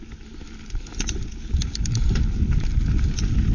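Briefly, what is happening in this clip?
Mountain bike riding fast down a gravel trail: heavy wind noise on the GoPro microphone over tyre rumble, with scattered sharp clicks and rattles from stones and the bike.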